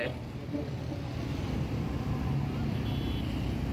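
Steady low rumble of road traffic going past, slowly growing a little louder, after the last word of speech at the very start.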